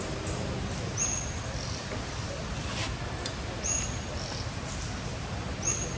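Short, high-pitched bird chirps, three times about two seconds apart, over a steady outdoor background hiss.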